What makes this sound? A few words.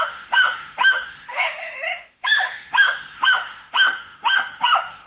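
dog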